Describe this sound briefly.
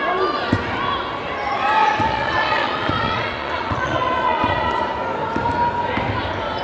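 Indoor basketball game: many indistinct voices from the crowd and players echoing in a gym, with a basketball dribbling on the hardwood court now and then.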